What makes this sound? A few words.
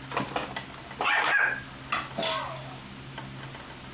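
dog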